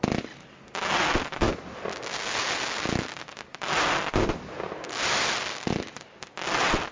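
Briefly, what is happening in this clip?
Wolff Artillery 120-shot compound firework cake firing.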